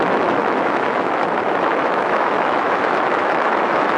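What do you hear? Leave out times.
Steady rushing of wind and choppy sea water.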